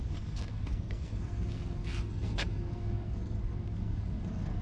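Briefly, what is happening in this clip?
Calico cat purring as it is stroked, a low steady rumble, with a few brief soft rustles of a hand moving over its fur.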